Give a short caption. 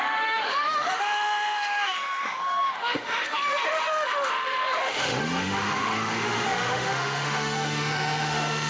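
Voices.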